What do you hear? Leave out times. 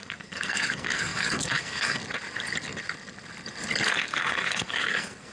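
Narrow cross-country skis hissing and scraping over snow during a fast descent, picked up close to the skis. The noise surges unevenly, with scattered crunches and clicks.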